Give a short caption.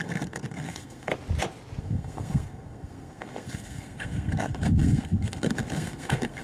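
Plastic air filter housing and rubber intake hose being handled and pushed into place: irregular scrapes and knocks, with a few sharp clicks and dull thumps.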